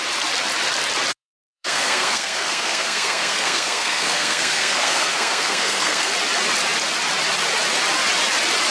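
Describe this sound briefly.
Heavy rain falling steadily, a dense hiss of drops pattering onto stone paving and puddles.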